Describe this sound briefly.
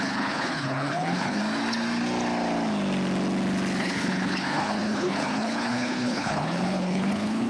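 Supercharged 5.4-litre V8 of a Ford F-150 SVT Lightning pickup revving hard during a burnout.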